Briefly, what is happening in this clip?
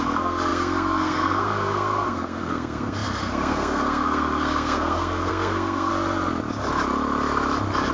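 Suzuki DR-Z400S's single-cylinder four-stroke engine running on rough dirt trail, its pitch rising and falling with the throttle. Clatter and knocks from the bike jolting over the trail run through it.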